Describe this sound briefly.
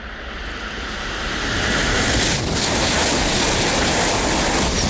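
Shinkansen bullet trains, among them the E956 ALFA-X test train, passing at high speed in several separate passes. Each is a loud rushing roar of air and wheels that swells and fades.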